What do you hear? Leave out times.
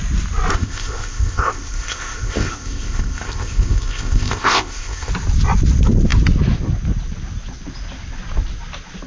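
Dogs giving short, scattered yips and noises, fainter than barking.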